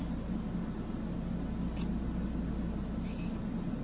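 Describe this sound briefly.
Crab leg shells being snipped with scissors and cracked open by hand: scattered sharp clicks and cracks, a dozen or so spread out, over a steady low hum.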